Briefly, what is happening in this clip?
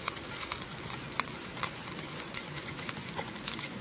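Whole rainbow trout sizzling in oil in a frying pan on a small camp stove.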